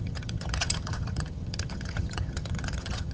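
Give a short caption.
Plastic Rubik's Cube faces being twisted by hand in quick succession: a running patter of small clicks and clacks, with a few sharper snaps.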